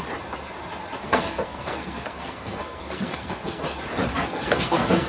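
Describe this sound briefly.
A moving train heard from inside the carriage: a steady rumble of wheels on the rails, with scattered sharp clicks and knocks as the wheels cross rail joints.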